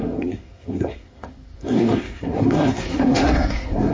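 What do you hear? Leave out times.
Coton de Tulear puppy growling and giving small barks in play over a toy, on and off. A sharp knock.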